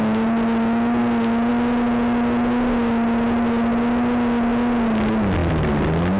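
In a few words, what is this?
snowmobile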